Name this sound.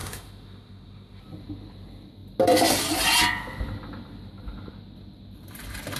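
metal cup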